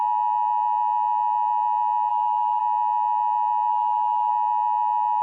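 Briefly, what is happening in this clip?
Emergency Alert System activation for a flood warning.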